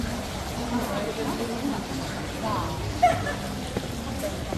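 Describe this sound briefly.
Indistinct voices of several people chatting at a distance, with a few faint clicks.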